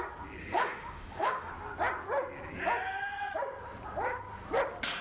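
A dog barking repeatedly, a short bark about every two-thirds of a second, with one longer drawn-out call near the middle.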